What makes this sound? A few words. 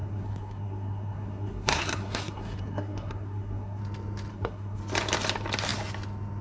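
plastic bag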